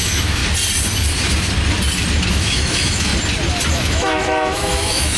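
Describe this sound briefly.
Empty ballast hopper cars rolling past with a steady rumble and clatter of wheels on rail joints. Three short blasts of a train horn break through it.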